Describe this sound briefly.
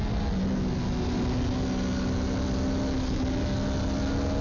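Triumph Daytona 675R's inline three-cylinder engine under way on track, heard onboard under heavy wind noise.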